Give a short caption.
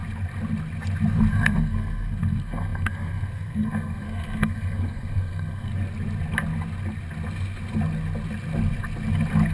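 Water rushing along the hull of a sailing keelboat under way, with a steady low rumble throughout.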